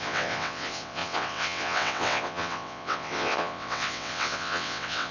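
Cardboard packaging being handled: irregular scraping, rustling and light tapping as small cardboard pieces and a small box are lifted, turned over and pried at.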